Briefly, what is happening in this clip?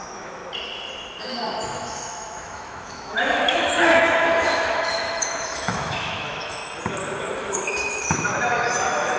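Futsal ball being kicked and bouncing on a sports-hall floor, with sharp hits ringing out in the hall's echo, and players calling out to one another.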